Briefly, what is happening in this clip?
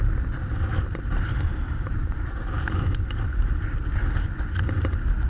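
Wind rushing over the camera microphone of a paraglider in flight: a steady low rumble with a few faint clicks.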